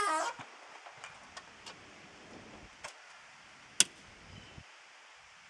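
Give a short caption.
Pickup truck driver's door creaking open on its hinges.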